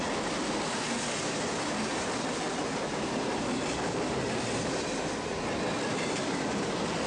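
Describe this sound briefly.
Freight train cars rolling past at close range: a steady, loud rumble of steel wheels on rail, clacking over the rail joints.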